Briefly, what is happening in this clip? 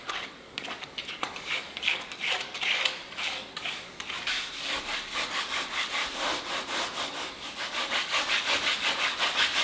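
Oil paint being worked onto a canvas: a palette knife scraping in separate short strokes.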